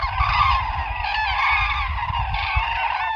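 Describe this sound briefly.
A very large flock of big birds calling continuously in flight, many overlapping calls at once.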